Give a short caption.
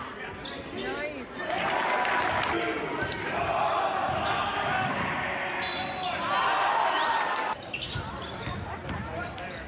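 Live college basketball game heard from the stands of a gym: spectators talking, a basketball dribbling on the hardwood court, and a few short louder bursts of crowd noise.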